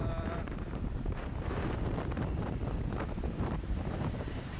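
Wind buffeting the microphone of a camera on a moving motorbike: a loud, steady, rumbling rush, with road and traffic noise underneath.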